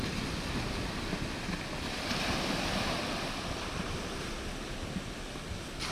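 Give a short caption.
Small waves breaking and washing up a shingle beach, a steady surf wash, with wind buffeting the microphone.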